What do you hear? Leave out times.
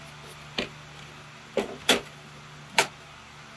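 Scattered knocks and clicks of an opened laptop chassis being lifted, shifted and set back down on a table: about nine sharp taps.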